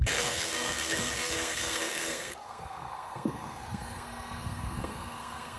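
A cordless Milwaukee M12 power tool whirs loudly for about two seconds and stops suddenly. A Drill Master electric heat gun then blows steadily at a lower level, with a few light knocks of handling.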